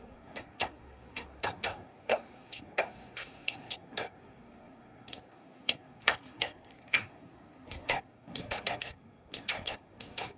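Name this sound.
magnetic balls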